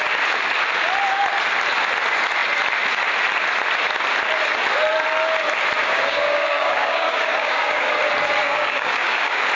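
Audience applauding steadily, with a few voices calling out over the clapping in the second half.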